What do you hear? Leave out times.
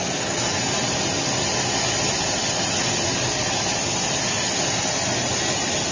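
Oxy-fuel rosebud heating torch burning with a steady hiss as its flame is held on a steel exhaust pipe, heating it red hot to widen the pipe end.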